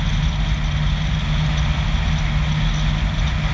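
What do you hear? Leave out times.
Vehicle driving at speed on an open road: steady rumble of engine, tyres and wind.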